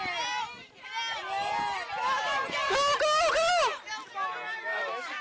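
High-pitched voices shouting and calling out, with the loudest, highest yelling about two and a half to three and a half seconds in.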